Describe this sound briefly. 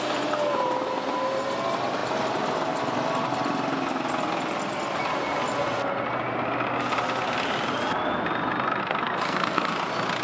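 Tracked armoured personnel carrier of the M113 type driving on concrete: its diesel engine runs steadily under the clatter of the tracks.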